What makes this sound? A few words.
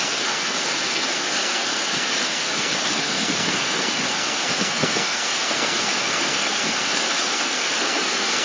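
rushing water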